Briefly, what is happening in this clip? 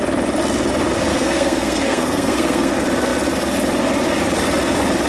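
Helicopter hovering, holding a load on a long sling line. The rotor and engine make a loud, steady noise with an even rotor beat.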